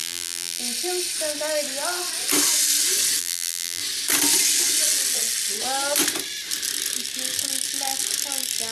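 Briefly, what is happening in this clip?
Small battery-powered Hexbug BattleBots toy robots whirring as they drive and spin.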